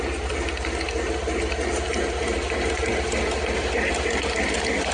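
Model train running on the shelf-layout track: a geared motor whirring, with rapid light clicking from the wheels on the rails, growing louder as the train approaches.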